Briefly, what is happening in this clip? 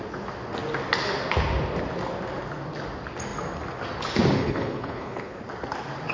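Table tennis balls clicking off bats and tables in rallies, with irregular sharp ticks and knocks from several tables at once.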